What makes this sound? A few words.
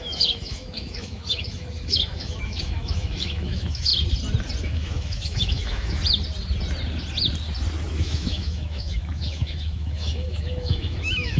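bird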